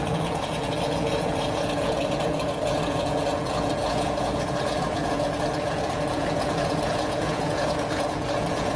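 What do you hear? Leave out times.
Classic cars and hot rods idling past at a crawl one after another, their engines giving a steady low exhaust rumble with no revving.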